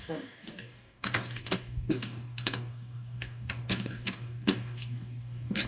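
Irregular light clicks, a few a second and some in quick clusters, over a steady low hum.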